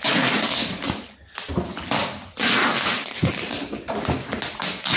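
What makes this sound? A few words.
packing tape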